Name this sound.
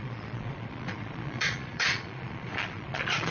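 tool clinks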